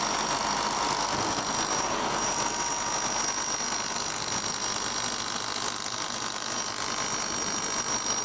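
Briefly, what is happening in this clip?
Steady mechanical hum with a thin high whine over it: a laser welding machine and its cooling unit running.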